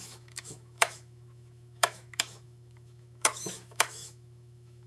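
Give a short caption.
Sharp clicks and clacks as the switches are hit on a radio transmitter working the suspension of a radio-controlled 1957 Chevrolet Bel Air lowrider model.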